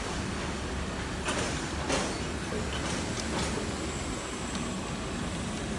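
Steady roar of machinery on an airport apron, with a few short hissing surges between about one and three seconds in.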